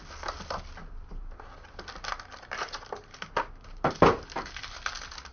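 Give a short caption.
Hands opening a trading-card hobby box: cardboard sliding and packaging crinkling and tearing.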